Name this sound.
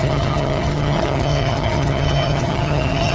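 rotisserie motor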